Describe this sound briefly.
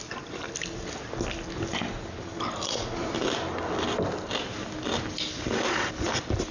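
Two people eating rice and beef sambal by hand close to the microphone: wet chewing with many irregular mouth clicks and smacks.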